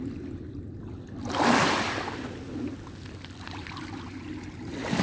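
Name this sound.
lake waves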